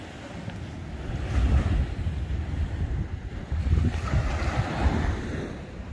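Small surf waves breaking and washing up on a sandy beach, with wind buffeting the microphone in gusts.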